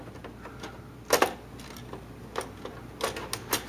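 Replacement lamp module of a Vivitek DLP projector clicking and knocking, plastic on plastic, as it is lowered and seated into the lamp bay: one sharp click about a second in, a lighter one later, then several quick clicks near the end.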